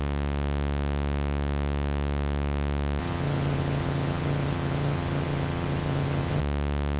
I made this in Audacity! 0.1 Hz increments every second!
Sound ID is: 593661